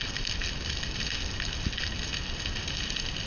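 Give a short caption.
Underwater ambience: a dense, steady crackle of many small high clicks and pops, with scattered sharper clicks standing out.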